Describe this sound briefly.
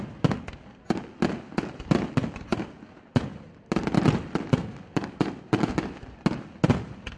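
Aerial fireworks display: shells launching and bursting in quick succession.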